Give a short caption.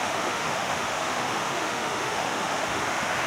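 Waterfall cascading over bare rock slabs: a steady rush of white water.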